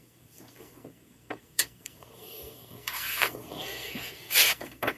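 A few faint, scattered clicks and soft rustling, starting after a second and a half of near silence, with one slightly louder click near the end.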